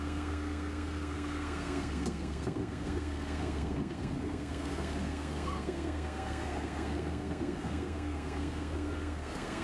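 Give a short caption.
Komatsu PC130F hydraulic excavator's diesel engine running steadily under working load as the boom and bucket move, its note shifting slightly with the hydraulics, over the rush of river water flowing over a weir.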